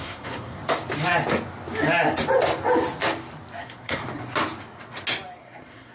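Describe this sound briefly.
A stick striking a hanging piñata, with sharp whacks coming at irregular intervals.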